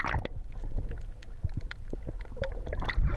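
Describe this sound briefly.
Sea water gurgling and sloshing close to the microphone, with scattered sharp clicks and knocks and a few louder surges of water noise.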